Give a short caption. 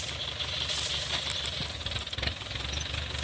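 Kubota DC-105X rice combine harvester's diesel engine running steadily, with a few brief knocks and rattles.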